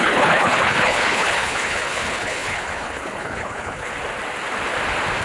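Small waves breaking and washing up onto a sandy beach: a steady rush of surf that eases off about midway and swells again near the end.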